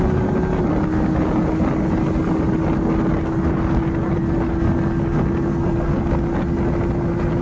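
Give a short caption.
Yamaha R15 V4's 155 cc single-cylinder engine pulling hard at full throttle through the gears.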